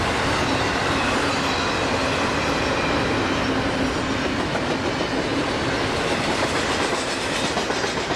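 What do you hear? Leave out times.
Freight train of double-stack container well cars and autoracks rolling steadily past, its steel wheels running on the rails.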